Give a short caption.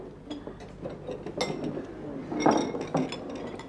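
Spoons clinking against metal bowls as several people eat: scattered, irregular clinks with a brief ring.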